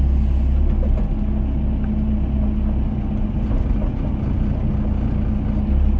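Doosan DX55 mini excavator's diesel engine running steadily with a deep, even drone, heard from the operator's cab as the boom and bucket work into a pile of broken rubble.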